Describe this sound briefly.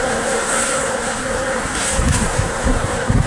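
Honey bees buzzing in a steady hum around an open hive box whose comb frames are being handled. Several louder low rumbles come and go.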